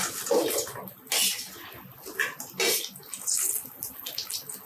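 Half-fried punugulu fritters sliding off a steel plate and dropping in batches into hot oil, each batch splashing in with a sharp spatter over the sizzling of the oil. This is the second fry, in oil reheated to give the fritters their colour.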